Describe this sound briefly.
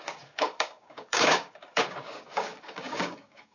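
Cardboard box and clear plastic insert being handled as a Funko Pop vinyl figure is taken out of its box: scattered clicks and crackles.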